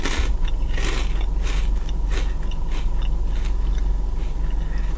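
A person biting into and chewing crunchy Wild Habanero Cheetos close to the microphone: a run of irregular dry crunches.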